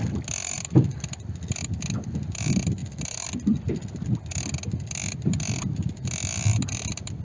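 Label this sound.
fishing reel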